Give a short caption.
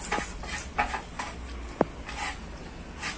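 A budgerigar pecking and moving about in its wire cage: faint, scattered ticks and clicks.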